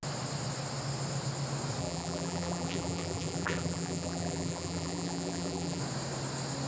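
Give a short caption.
Steady chorus of insects chirring high and continuously over a low background hum.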